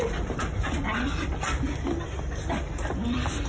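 Shiba Inu whining in excitement: several short whimpers that rise and fall in pitch.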